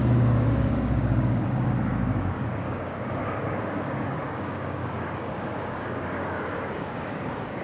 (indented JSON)
{
  "title": "El Colegio Rd, Goleta, CA, USA - Traffic, Birds, Morning Sounds",
  "date": "2019-10-24 08:33:00",
  "description": "Just outside the Westwinds apartment is a big cross street as well as a bus stop. There's a lot of traffic and bus noises, as well as some birds cawing and chirping. A plane also flies by at some point.",
  "latitude": "34.42",
  "longitude": "-119.86",
  "altitude": "9",
  "timezone": "America/Los_Angeles"
}